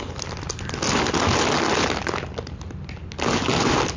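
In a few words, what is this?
plastic wrapping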